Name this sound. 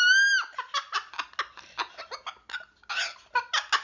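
cockatoo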